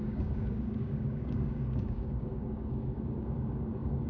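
Steady low rumble of road and engine noise inside a moving car's cabin, with a steady hum running under it.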